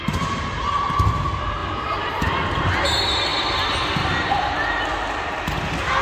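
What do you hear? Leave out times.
Volleyball game sounds in a large sports hall: repeated ball hits and thuds, with players shouting and calling.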